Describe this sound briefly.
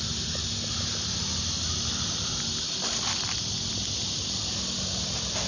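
Outdoor ambience.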